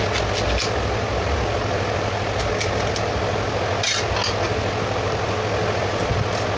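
Cabbage being sliced against an upright curved blade (a boti), with short crisp crunches and snaps at irregular intervals, the strongest about halfway through, over a steady low hum.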